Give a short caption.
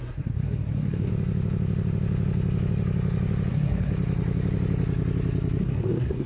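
Yamaha YZF-R1 crossplane inline-four running through an MTC de-cat pipe and exhaust muffler.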